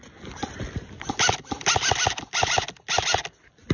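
Airsoft electric rifle firing four short bursts on full auto, each a rapid string of shots at about ten a second, followed by a single sharp click.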